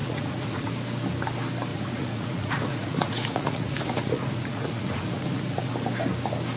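Old English bulldog faintly chewing and gnawing a Busy Bone dog chew, with scattered soft clicks and crunches over a steady low hum.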